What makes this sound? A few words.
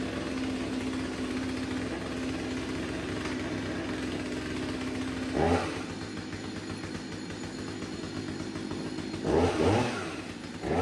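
chainsaw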